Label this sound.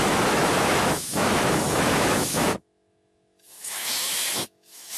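handling noise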